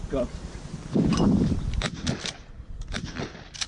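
Two shotgun shots about a second apart, fired at a pair of hand-thrown clay targets, each a sharp report, the second slightly louder, with a few fainter clicks after them.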